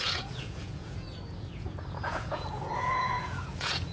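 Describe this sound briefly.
Metal ladle scraping and knocking against a wok while scooping sauce out.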